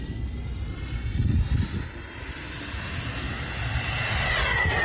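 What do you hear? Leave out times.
The twin 80 mm electric ducted fans of a Freewing A-10 RC jet whine as the plane makes a pass.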